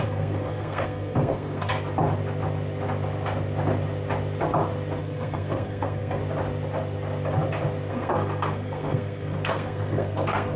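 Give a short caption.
Candy front-loading washing machine drum turning during the wash, its motor humming steadily while wet laundry tumbles inside with irregular soft knocks and splashes.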